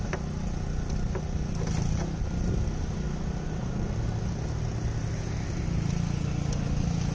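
Steady low engine hum, with a few faint metallic clicks as wrenches are fitted onto a bolt in the engine bay.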